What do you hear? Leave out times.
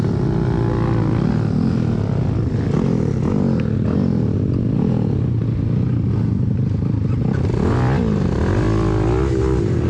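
Dirt bike engines revving, the pitch rising and falling again and again with the throttle.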